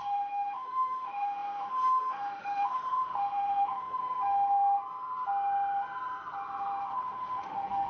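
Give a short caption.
Emergency vehicle sirens.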